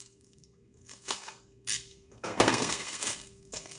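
Clear plastic bag being slit with a snap-off utility knife, a couple of short scrapes, then about two and a half seconds in a louder stretch of plastic crinkling as the case inside is worked out of the bag.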